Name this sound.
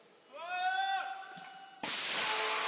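impact hammer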